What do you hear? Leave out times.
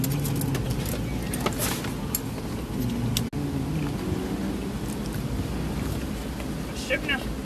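Steady low hum of a motor vehicle engine running, under scattered light clicks and crinkles of plastic take-out containers being handled.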